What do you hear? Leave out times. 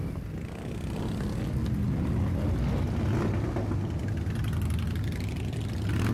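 A stream of Harley-Davidson V-twin motorcycles rides past close by, engines running and revving up and down over mixed traffic.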